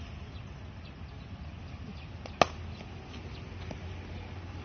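A single sharp impact sound about halfway through, over a steady low hum and background noise.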